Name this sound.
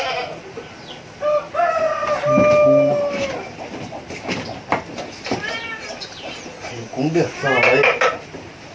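farm animals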